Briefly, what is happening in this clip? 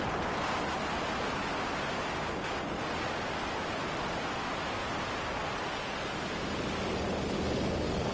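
Weight-shift microlight trike in flight: its engine running steadily under a heavy rush of wind on the microphone, the wind swelling louder a few times.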